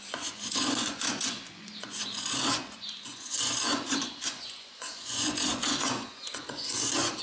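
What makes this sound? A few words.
knife carving wood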